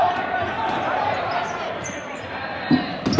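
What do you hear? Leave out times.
Dodgeballs smacking off players and the hardwood floor during a live dodgeball rally, several sharp impacts scattered through, with players' voices calling out throughout. The sounds ring in a large, echoing gymnasium.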